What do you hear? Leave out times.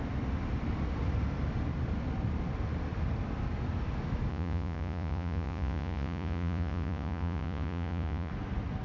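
Road noise of a moving car, picked up outside the vehicle: a steady low rumble of tyres on asphalt.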